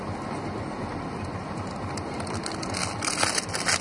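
Plastic wrapper of a squishy toy crinkling and crackling as it is torn open by hand, the crackles coming thick from about halfway in. Underneath is a steady low car-cabin rumble.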